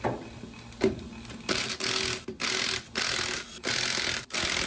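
Cordless impact wrench hammering on a wheel's lug nuts to loosen them, in four bursts a little under a second each, starting a couple of seconds in.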